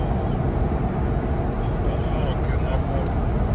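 Cabin noise of a Lexus LX 450d's twin-turbo V8 diesel and its tyres at highway speed: a steady, loud low rumble. The engine has had its EGR and diesel particulate filter removed and its software remapped.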